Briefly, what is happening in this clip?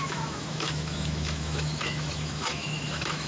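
Eating sounds: a run of sharp crunches and clicks as food is bitten and chewed.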